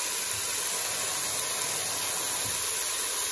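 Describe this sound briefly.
Diced leeks, carrots and onion sizzling steadily in hot olive oil in a pot: an even, unbroken hiss.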